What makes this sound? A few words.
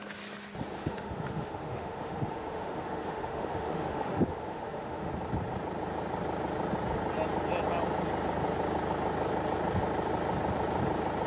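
engine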